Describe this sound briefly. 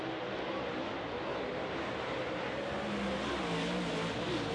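Several dirt-track stock cars running laps on a dirt oval, their engines blending into one continuous loud drone whose pitch keeps rising and falling as they go around.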